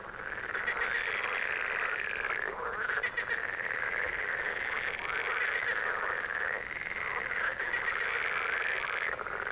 Krugteich, Kiel, Deutschland - Frog concert
Hundreds of frogs in a pond ribbit loudly at night. Zoom F4 recorder, Røde NTG2, Blimp and DeadWombat windshield.
Kiel, Germany, 18 June